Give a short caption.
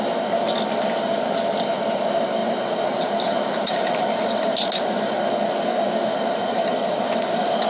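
Steady low hiss and hum of a quiet lab room, with a scattered few light clicks and taps from handling equipment.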